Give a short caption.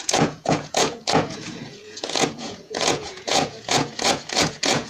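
Kitchen knife slicing rolled collard leaves into fine strips on a plastic cutting board.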